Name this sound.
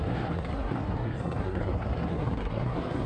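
vehicle engine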